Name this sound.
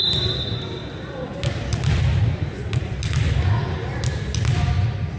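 whistle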